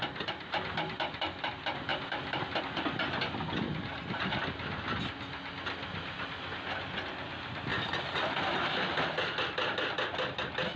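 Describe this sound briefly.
Heavy crawler excavator diesel engines running, with the rapid, steady hammering of a hydraulic rock breaker on an excavator breaking stone.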